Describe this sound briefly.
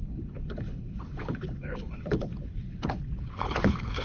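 Wind buffeting the microphone and small waves slapping against a bass boat's hull.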